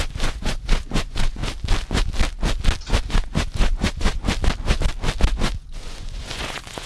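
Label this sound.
binaural microphone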